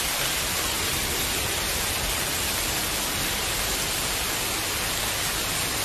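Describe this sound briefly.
Steady heavy rain, an even, unbroken hiss with a low rumble underneath.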